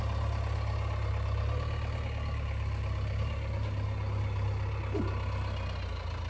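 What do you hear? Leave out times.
JCB backhoe loader's diesel engine running steadily at work, with a deep low hum throughout.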